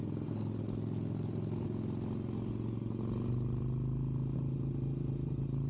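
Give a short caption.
Harley-Davidson Sportster 883's V-twin engine running under way on the road.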